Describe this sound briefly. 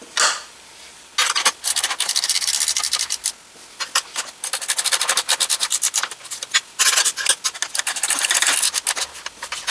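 Socket ratchet wrench clicking as nuts are tightened on bolts.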